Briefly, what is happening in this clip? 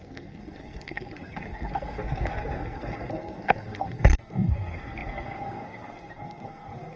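Underwater sound of a scuba dive.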